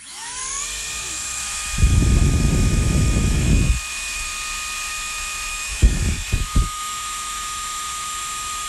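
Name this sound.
toy drone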